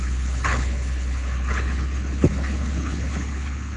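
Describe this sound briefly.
Hitachi Zaxis 110 excavator's diesel engine running steadily at working speed, with scattered short knocks and clanks.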